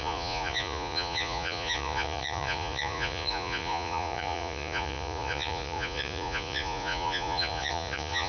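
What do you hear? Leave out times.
Wild birds calling together: a dense run of quick high chirps with repeated lower falling calls throughout, over a steady low hum.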